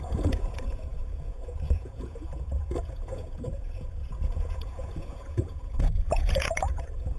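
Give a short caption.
Muffled underwater sound picked up through a submerged camera housing: irregular gurgles, bubbles and soft knocks of water moving past it.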